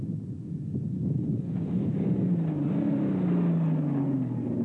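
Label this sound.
race truck engine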